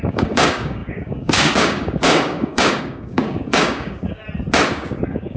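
Gunfire at a shooting range: a run of about nine sharp shots, half a second to a second apart, each followed by a short echo. The shots come too fast for the one single-action revolver, so several guns are firing.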